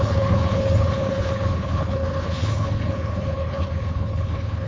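Union Pacific freight train passing at speed: a loud, heavy rumble of wheels on the rails, with a steady high whine over it that slowly sinks in pitch.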